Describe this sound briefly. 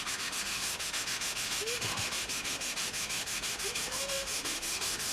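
Hand wet-sanding of the clear coat on a painted motorcycle fairing panel.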